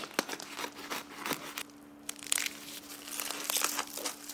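A knife crunching through the crisp, lard-blistered crackling skin of a smoked whole suckling pig: a run of sharp cracks and crunches, with a short lull about two seconds in.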